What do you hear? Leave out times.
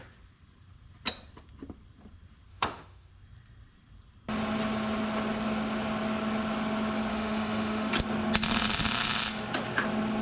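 MIG welder welding a broken stud onto a steel vent wing window frame right next to the glass. After a few handling clicks.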